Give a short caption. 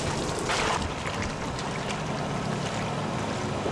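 Water splashing and sloshing as hands wash cut leafy greens in a basin of water, with several louder splashes from scooping and pouring water over them, over a steady background hiss.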